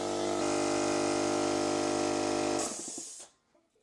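Small electric air compressor running with a steady motor hum, then winding down and stopping about three seconds in.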